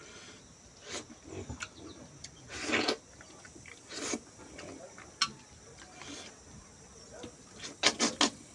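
Scattered small clicks and soft scrapes of fingers picking fish flesh from the bones on a steel plate, with a quick run of three sharper clicks about seven and a half seconds in.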